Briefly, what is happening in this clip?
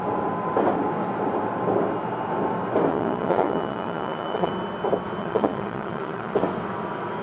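Interior running sound of a Hokuetsu Express HK100 electric railcar, with the high whine of its Mitsubishi IGBT-VVVF inverter and MT68 traction motors over steady rolling noise.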